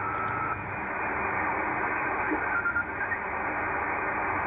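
Receiver hiss of HF band noise from a Yaesu FT-757GX transceiver's speaker on the 40-metre band, the reference noise for the S-meter check. A few faint whistles come and go as the dial is tuned.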